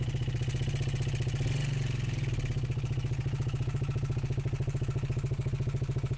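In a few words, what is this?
motorcycle engine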